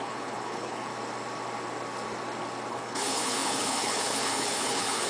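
Steady hiss of room tone and recording noise with a faint low hum; the hiss gets louder about halfway through, and there is a short click near the end.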